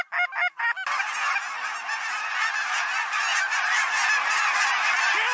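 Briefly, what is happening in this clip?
A large flock of geese, snow geese among them, calling in flight: a dense, continuous honking chorus.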